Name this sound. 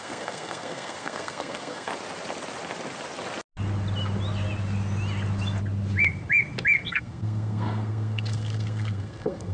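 rain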